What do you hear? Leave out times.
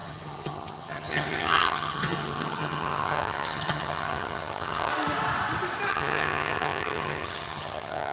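Volleyball play in a large indoor sports hall.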